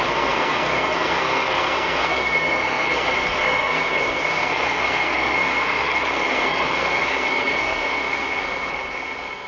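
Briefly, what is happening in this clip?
Portable bandsaw sawmill's small gasoline engine running steadily while the blade cuts a log into boards.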